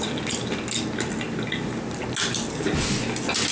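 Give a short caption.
Close-up handling sounds: small clicks and crackles of a plastic sauce cup's peel-off lid being worked open, with quiet chewing between.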